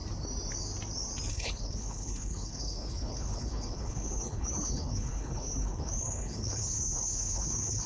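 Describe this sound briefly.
A steady chorus of high-pitched chirping insects, cricket-like, over a low steady rumble.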